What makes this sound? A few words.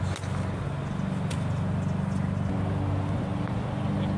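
vehicle engine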